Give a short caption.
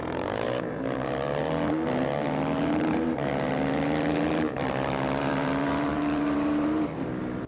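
Single-cylinder supermoto motorcycle engine accelerating hard, its pitch climbing in long pulls and dropping off several times as the throttle is closed or the gears change. Wind rushes over the microphone while the bike is moving fast.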